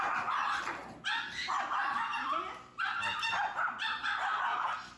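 Pomeranians barking over and over, sharp yappy barks following each other every half second to a second.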